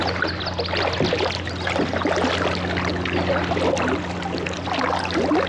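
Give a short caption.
Kayak being paddled.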